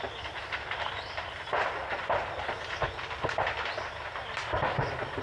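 Fireworks stock exploding in a burning fireworks building: irregular sharp bangs and pops, several in quick succession toward the middle, over a steady rumble.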